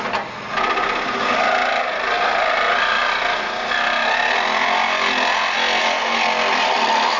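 Ingersoll Rand 12V cordless compact reciprocating saw cutting through car-body sheet metal, starting about half a second in and running steadily.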